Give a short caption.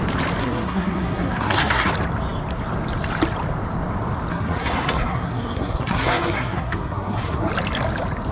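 Small fishing boat on the water.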